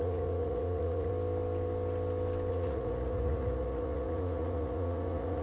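Steady background hum made of several held tones, with a faint low bump about three seconds in.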